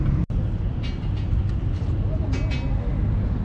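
Steady low rumble of street traffic, with faint voices in the background. The sound drops out for an instant just under half a second in.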